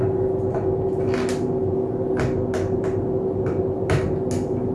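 Screwdriver turning out the small screws that hold the ballast box to the metal back plate of an LED ceiling light: a few irregular light clicks and scrapes of the bit in the screw heads.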